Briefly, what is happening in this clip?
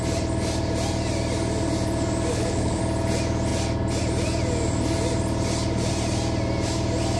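Ingersoll Rand SS3 air compressor running steadily, with short hisses of compressed air from an air tool on top.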